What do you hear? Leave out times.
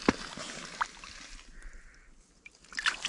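Water in an ice-fishing hole splashing and dripping as a walleye is released back into it.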